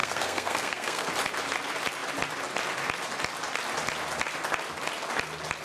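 Crowd applauding steadily: many hands clapping together.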